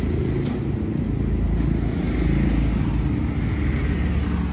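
A vehicle engine idling steadily, a low even rumble.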